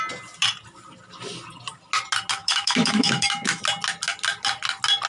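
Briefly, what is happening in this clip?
A metal spoon beating raw egg in a steel bowl.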